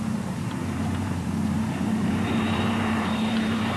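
Propeller aircraft's piston engine running in a steady drone that swells over the first second, with a thin high whine joining about halfway through.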